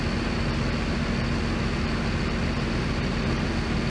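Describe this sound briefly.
Engine of heavy equipment idling steadily, a constant even hum with no revving.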